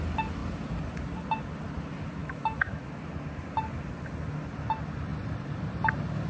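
Accessible pedestrian signal push button, a Polara Navigator, sounding its locator tone: a short, high beep about once a second. Under it runs the low rumble of traffic, and a car passes close near the end.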